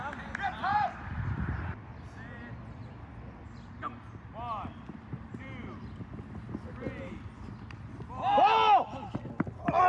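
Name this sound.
shouting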